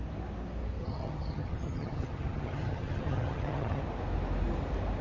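Steady deep outdoor rumble with a hiss of background noise, and a few faint high chirps.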